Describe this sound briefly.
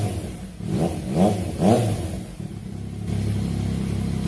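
Yamaha MT-09's inline three-cylinder engine through a Remus aftermarket exhaust, on its stand, idling steadily and revved in quick throttle blips.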